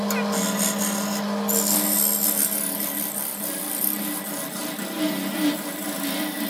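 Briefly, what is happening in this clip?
Wood lathe running while a hand-held turning chisel cuts a spinning wooden vase blank: a steady scraping rasp over the lathe's hum.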